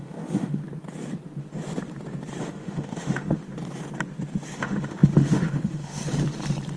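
Boots crunching through snow at a steady walking pace, about one and a half steps a second, with a few sharp snaps among the steps.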